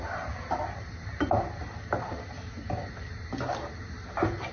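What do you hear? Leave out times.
Wooden spatula stirring a thick curry in a metal saucepan: soft scrapes and scattered knocks against the pan.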